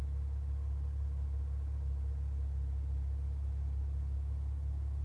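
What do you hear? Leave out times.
Steady low rumble inside a Maserati Ghibli's cabin with the car's engine running, even and unchanging throughout.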